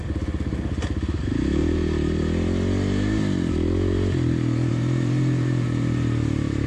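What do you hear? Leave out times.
Kawasaki KLX dual-sport bike's single-cylinder four-stroke engine under way, its revs rising and falling again and again as the throttle is worked, with a few knocks and clatters along the way.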